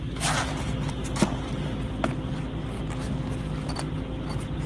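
Zippered soft tool case being worked open one-handed: a short zipper rasp about half a second in, then a few light clicks and scrapes of handling, over a steady low hum.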